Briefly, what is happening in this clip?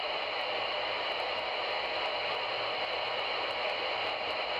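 CRE 8900 CB radio on channel 22 (27.225 MHz) giving out a steady, loud hiss of static through its speaker, with no station talking.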